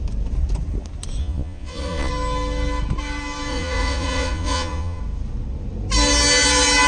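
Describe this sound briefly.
Steady low rumble of a car being driven, heard from inside the cabin.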